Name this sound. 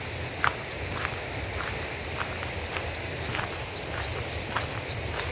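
footsteps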